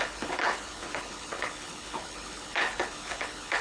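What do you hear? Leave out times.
Handling noise: a dozen or so light taps and clicks at uneven intervals.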